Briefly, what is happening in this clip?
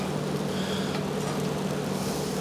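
Steady low hum and hiss of restaurant kitchen equipment, with soft scraping as risotto is pushed from a steel sauté pan onto a plate.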